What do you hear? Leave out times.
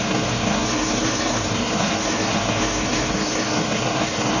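Gasoline engine of a portable band sawmill running steadily at speed while the band blade cuts along a log.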